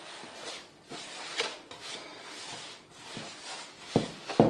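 Hands rubbing and mixing coarse semolina, moistened with smen and olive oil, in a wooden bowl: a gritty, rustling scrape. Two sharp knocks come near the end.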